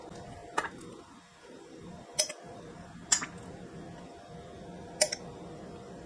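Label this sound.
pipette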